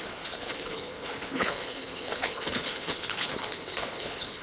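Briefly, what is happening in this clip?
A long dead wooden pole being pulled free of tangled branches and dragged through undergrowth: twigs cracking and leaves rustling.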